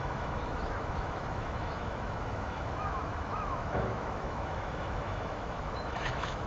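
Steady low outdoor background rumble with faint, short bird calls scattered through it, and a brief sharper sound a little before the end.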